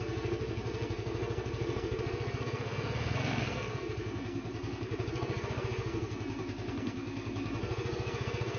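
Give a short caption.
Small petrol scooter engine running.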